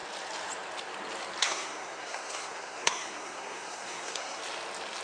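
Creamy spaghetti sizzling in a pan as it is tossed with a fork, with two sharp clicks of the fork against the pan, one about one and a half seconds in and one about two and a half seconds in.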